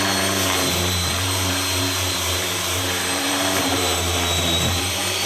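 Corded angle grinder with a sanding disc running steadily, grinding down hardened fiberglass filler on a wooden door jamb. Its high motor whine sags slightly about four seconds in.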